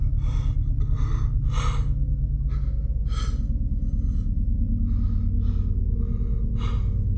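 A man gasping and breathing heavily, about a dozen sharp, ragged breaths, over a steady low droning score.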